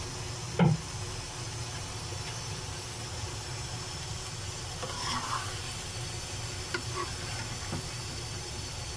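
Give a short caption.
Pieces of eggplant and potato sizzling in a pan while a spatula stirs them.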